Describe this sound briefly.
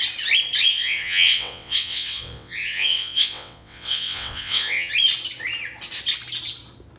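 Several budgerigars chirping in quick runs of short, varied notes, the runs broken by brief pauses.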